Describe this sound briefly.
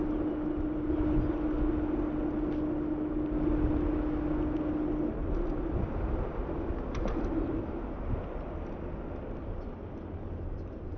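Wind and road noise from riding a Ninebot Max G30P electric kick scooter.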